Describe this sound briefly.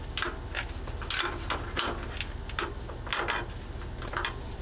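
Hand tools working the bolts that hold the front sway bar bracket to an SUV's frame: irregular metallic clicks and clinks throughout.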